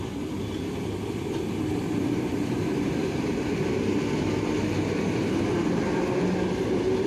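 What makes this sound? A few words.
electric train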